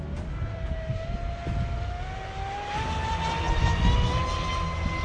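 High-speed RC catamaran's Turnigy brushless electric motor and propeller, whining at full throttle on a speed run. The pitch climbs steadily for about four seconds, then holds high.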